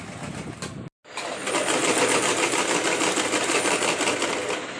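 Singer electric household sewing machine stitching at speed, its needle running in a fast, even rhythm, with a brief break about a second in.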